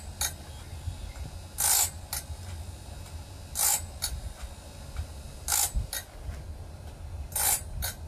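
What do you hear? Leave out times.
Wood-Mizer BMS250 bandsaw blade sharpener running.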